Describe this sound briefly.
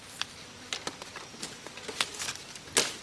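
Irregular knocks, taps and rustling.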